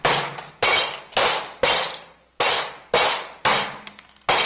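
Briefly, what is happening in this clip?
Glass being smashed by repeated hammer blows on a workbench.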